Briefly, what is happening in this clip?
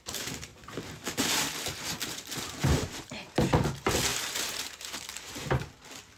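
Cardboard shoebox and crinkly wrapping paper being handled and pulled open, with rustling and crinkling and a few dull knocks of the box.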